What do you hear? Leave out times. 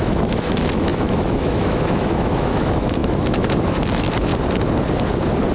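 Heavy wind rushing over the microphone of a sport motorcycle ridden at highway speed, with the engine running steadily underneath.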